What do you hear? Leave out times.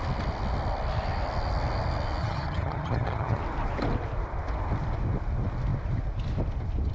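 Steady wind rush over the camera microphone, mixed with the tyres of a gravel bike rolling over a dirt trail at about 20 km/h, with a few light clicks from bumps.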